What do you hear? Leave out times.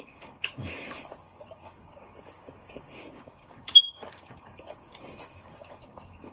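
Close-up eating sounds.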